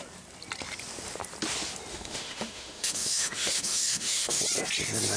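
Fishing pole sections sliding and rubbing through the hands as the pole is fed back out, a run of quick scraping strokes about three a second starting about two and a half seconds in, after a few lighter knocks and rubs.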